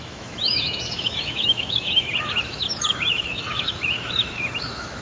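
Birds singing: a fast, varied run of high chirping notes, with a second, lower voice joining about two seconds in.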